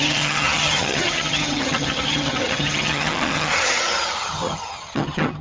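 Electric drill running with a 9 mm bit, boring through the plastic of a foam sprayer's bottle, its motor pitch shifting up and down as it cuts. It winds down about four and a half seconds in, followed by a few sharp knocks.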